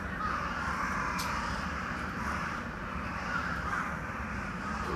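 Crows cawing over a steady low hum. Near the end a steady hum begins as the 115-series train's electric blower starts up.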